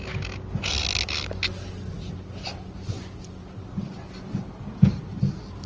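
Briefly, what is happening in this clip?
Felt-tip marker drawing on paper.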